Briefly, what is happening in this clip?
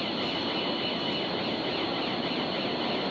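Vintage New York City subway train of R1/R9-series 'Arnine' cars running in through the tunnel into the station: steady train rumble with a continuous high-pitched squeal that pulses rapidly.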